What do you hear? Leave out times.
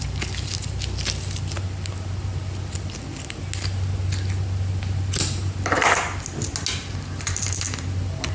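Hands handling slime and small plastic toy containers: irregular crackles, clicks and crinkling, over a steady low hum.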